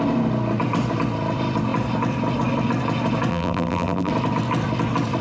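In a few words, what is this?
speedboat engine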